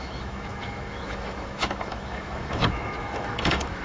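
Wooden door of a grill hut being unlatched and opened: a few sharp clicks and knocks, the loudest a quick double knock near the end, over a steady low background hum.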